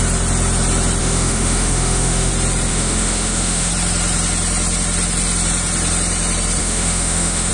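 Small fishing boat's engine running steadily while underway, a constant low drone over a steady hiss of water and wind.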